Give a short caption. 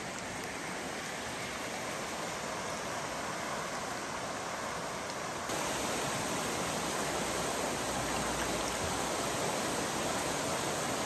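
The South Santiam River rushing over its rocky bed in shallow riffles, a steady wash of moving water.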